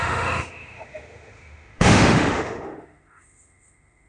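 A firework rocket going up with a loud hiss that cuts off about half a second in, then a single loud bang about two seconds in that dies away over about a second.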